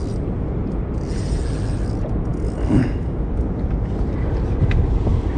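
Wind buffeting the action camera's microphone on an open boat: a steady low rumble with no speech.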